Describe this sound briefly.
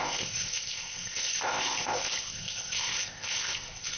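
A steel ladle stirring and scraping boiled potato pieces through fried masala in a metal pot, over a light sizzle of hot oil.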